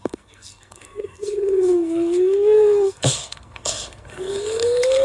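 A child's voice making drawn-out engine noises for a toy truck: one wavering hum, then a second that rises and falls in pitch. A sharp plastic click comes between them.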